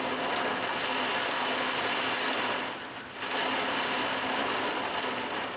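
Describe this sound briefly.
Heavy storm rain pouring down on clay-tiled roofs, a steady hiss that swells and eases in gusts.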